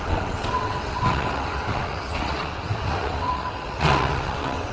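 Radio-controlled short-course trucks racing on an indoor off-road track: a steady noisy din of motors and tyres echoing in a large hall. A short steady high tone sounds twice, and a sudden louder burst comes about four seconds in.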